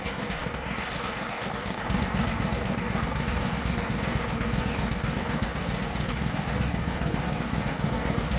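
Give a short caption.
Briggs & Stratton Vanguard 16 hp V-twin engine of a race mower running with a steady note.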